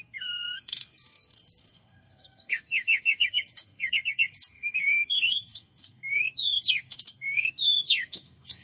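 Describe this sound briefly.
Male hill blue flycatcher (tledekan gunung) singing vigorously in long continuous runs: fast strings of high whistled notes, rapid trills and sliding phrases.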